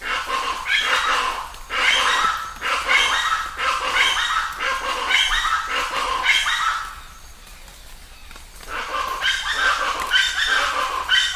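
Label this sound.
animal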